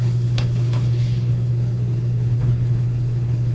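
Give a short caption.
Steady low hum of room background noise.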